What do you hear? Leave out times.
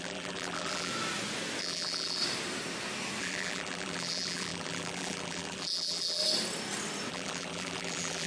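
Steady street traffic noise, with a few short, sharp high-pitched sounds now and then.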